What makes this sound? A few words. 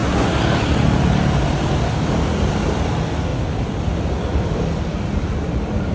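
train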